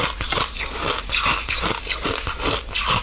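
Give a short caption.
A person biting and chewing shaved ice and frozen ice chunks close to the microphone: a dense, rapid run of crisp crunches with no pause.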